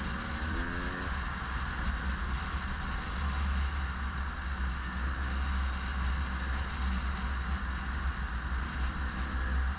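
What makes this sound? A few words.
motorcycle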